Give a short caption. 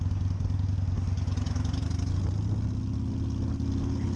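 Harley-Davidson V-twin motorcycle engine running at low revs while riding slowly through queued traffic, the pitch rising and easing a little with the throttle.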